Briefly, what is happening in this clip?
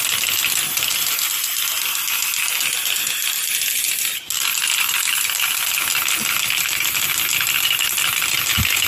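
Aerosol spray paint cans spraying with a steady hiss, mixed with the rattle of the cans' mixing balls.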